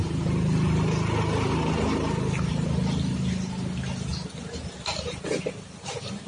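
A motor vehicle passing, a low drone that swells and fades over about four seconds. Near the end come soft eating sounds and a light click.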